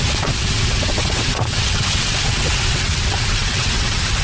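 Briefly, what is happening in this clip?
Sliced radish and zucchini sizzling in a hot wok, with the wooden spatula clicking and scraping against the pan.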